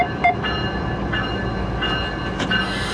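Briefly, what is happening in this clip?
Diesel freight locomotive heard from inside its cab while rolling slowly through a yard.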